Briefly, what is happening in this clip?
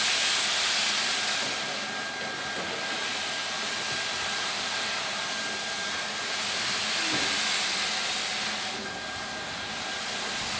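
LSWR S15 4-6-0 steam locomotive moving off slowly with its cylinder drain cocks open: a loud, continuous hiss of steam that swells and eases several times.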